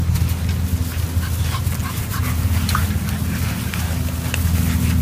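A Rhodesian Ridgeback panting, with light clicks of steps, over a steady low rumble.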